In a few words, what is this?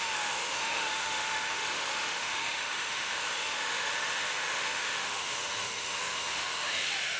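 ice auger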